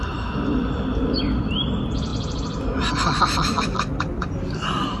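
Birds chirping over a steady low outdoor background hum, with a short rising chirp and a quick trill about two seconds in, and a few light clicks about three seconds in.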